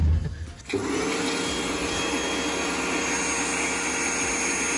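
A brief low thump, then about a second in a pressure washer runs steadily: an even motor-and-pump whine over the hiss of the water jet.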